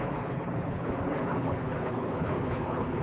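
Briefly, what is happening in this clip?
Jet airliner passing overhead, its engines giving a steady, loud rush of noise with a faint whine.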